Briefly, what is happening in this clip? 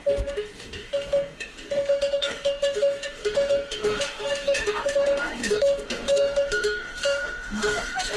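Livestock bells clanking irregularly, a rapid jumble of short rings at two pitches as the animals move.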